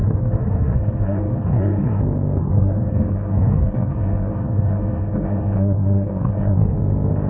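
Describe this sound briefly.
Motorcycle engine running steadily at highway cruising speed on a wet road, under a heavy rush of wind noise.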